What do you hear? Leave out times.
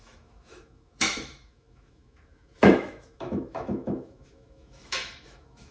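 Wooden shelf boards knocking and thudding as they are shifted and set in place on a bookcase being assembled.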